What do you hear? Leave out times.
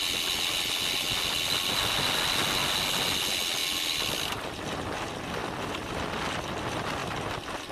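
Bicycle being raced, heard through a camera mounted on the bike: rattling of the bike over road noise.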